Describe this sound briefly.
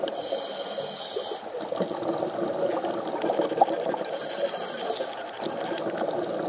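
A scuba diver breathing underwater through a regulator.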